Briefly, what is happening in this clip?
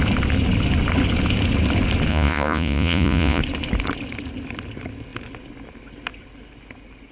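Dishwasher wash cycle heard from inside the tub: the circulation pump hums steadily under the hiss and splash of water spraying over racks and plates.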